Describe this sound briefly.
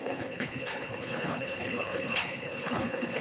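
Industrial paper cutting machine running with a steady hum and whine.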